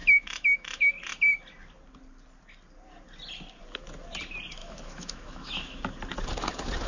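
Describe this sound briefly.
Birds calling.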